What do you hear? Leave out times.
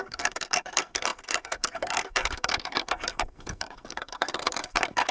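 A pair of deer antlers being rattled together by hand: a couple of single clacks.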